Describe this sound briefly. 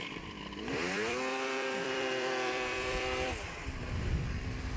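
Snowmobile engine revving under way.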